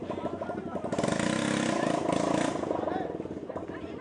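A motorcycle passing close by: a loud engine rush comes in suddenly about a second in, holds for about two seconds, then fades. It sounds over the chatter of a crowd.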